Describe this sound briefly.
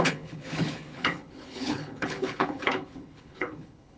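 Small walnut stick scraping and sliding across a cast-iron table saw top and along the fence, with small knocks as it is set in place. The saw is not running. The scrapes come in irregular bursts, three of them louder than the rest.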